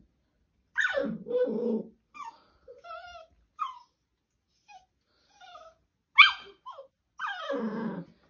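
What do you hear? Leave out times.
Dogs barking and growling in separate bursts.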